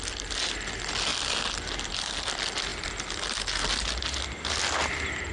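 Dog treats being handled and broken up by hand, a run of quick crinkles and crackles over a low rumble, with a brief falling squeak about four and a half seconds in.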